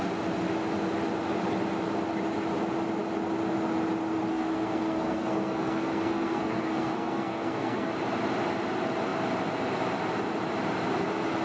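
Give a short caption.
Mercedes-Benz Actros heavy-haul tractor's diesel engine running at steady revs while slowly pulling a heavy-load trailer: a steady drone with a held tone.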